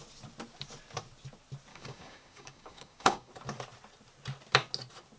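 Small plastic clicks and knocks as the red spout cap on a plastic oil pail's lid is handled, with a sharp click a little over three seconds in and another near five seconds, over a faint low hum.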